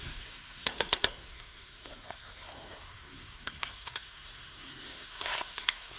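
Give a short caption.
Potatoes, peppers and tomatoes frying in oil in a pan over a wood fire, sizzling steadily.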